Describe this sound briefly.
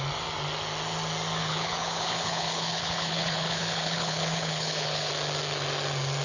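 Turbocharged diesel farm tractor at full throttle pulling a weight-transfer sled.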